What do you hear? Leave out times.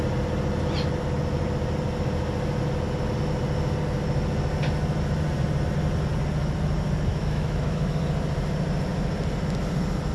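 A longliner's inboard diesel engine running steadily under way, a constant low drone heard from inside the wheelhouse.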